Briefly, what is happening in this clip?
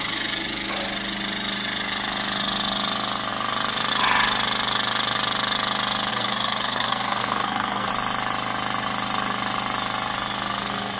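Bearing noise tester's spindle running steadily, spinning a fishing reel bearing for a noise check.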